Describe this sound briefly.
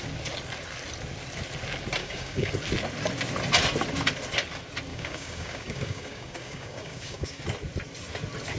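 Jeep Wrangler Rubicon crawling slowly over rocks: a low engine rumble with the tyres crunching and knocking over stones, in scattered sharp clicks and knocks.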